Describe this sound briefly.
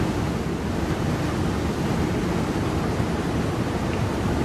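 The waterfall at Red Rock Falls rushing steadily: an unbroken, even noise of falling water.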